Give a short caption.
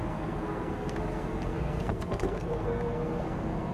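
2007 Jaguar XK convertible's power soft top raising: the motor runs with a steady whine that shifts pitch a few times as the top unfolds.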